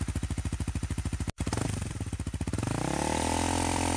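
Engine exhaust running with a fast, even pulsing beat, cut off for an instant about one and a half seconds in. It then revs up and holds at a higher pitch.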